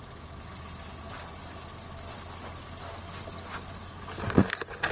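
A faint, steady low hum, then about four seconds in a burst of loud rustling and sharp knocks from the camera being picked up and moved.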